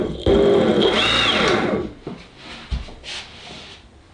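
Large 15 kW brushless motor spinning up on the bench under a speed controller. It starts suddenly and whirs loudly for about two seconds, with a whine that rises and falls, then winds down. This is the motor running after the insulation was scraped and melted off its copper wires.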